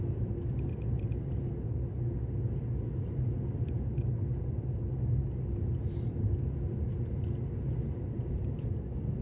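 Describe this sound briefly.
Steady road noise of a vehicle cruising on a highway, heard from inside the cab: a low rumble of engine and tyres with a steady hum.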